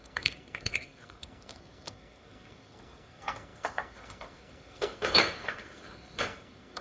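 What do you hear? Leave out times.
Hands handling pieces of slime and a small plastic slime tub over a glass dish.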